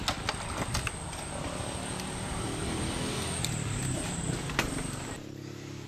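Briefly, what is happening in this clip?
Mountain bike rolling fast over rough concrete: tyre rumble and rattling clicks from the bike.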